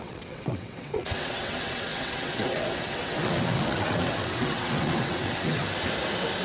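Steam locomotive blowing off steam from its open cylinder drain cocks as it moves off, a loud steady hiss that starts suddenly about a second in, with a low rumble from the engine joining about halfway through.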